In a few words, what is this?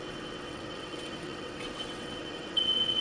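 logic analyzer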